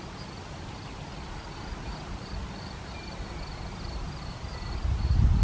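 Wind buffeting the microphone in uneven gusts, with the strongest gust a little after five seconds in. Behind it a cricket in the meadow chirps steadily, about twice a second.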